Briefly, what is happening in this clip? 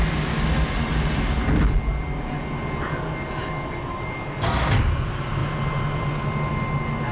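Nagara 600 diesel railcar's engine running steadily, heard from inside the car.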